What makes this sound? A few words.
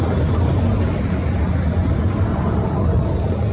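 vehicle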